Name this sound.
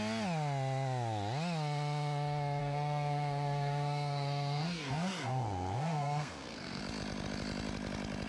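chainsaw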